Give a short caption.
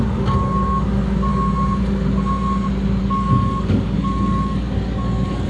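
Bobcat's engine running steadily.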